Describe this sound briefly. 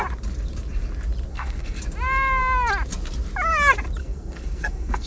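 Puppies whining and crying.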